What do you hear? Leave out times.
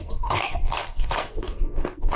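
Close-up chewing and biting of soy-sauce-marinated raw crab (ganjang gejang), a dense, irregular run of crisp crunches as the shell and meat are bitten through.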